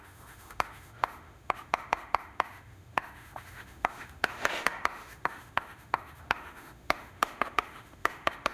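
Chalk writing on a blackboard: irregular sharp taps as the chalk strikes the slate, with short scratchy strokes between them.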